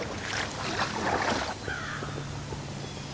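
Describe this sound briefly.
Kayak on a pond: paddle and water sounds, with crows cawing.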